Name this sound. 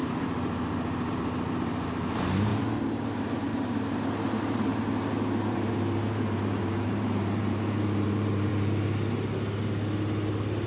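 rail bus engine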